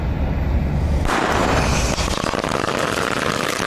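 A full pack of Lady Cracker firecracker strings going off in an enamel roasting pan: a dense, rapid crackle of many small bangs that starts about a second in and keeps going.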